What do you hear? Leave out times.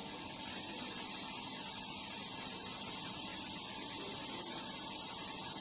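Steady, high-pitched hiss of air from the LCD flex cable repair machine, running unchanged, with a faint hum beneath it.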